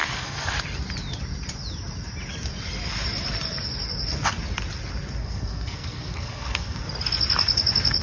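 An insect trilling in two bursts at one high, steady pitch, each about a second or more long, the second louder and near the end, over a faint low rumble with a few light clicks.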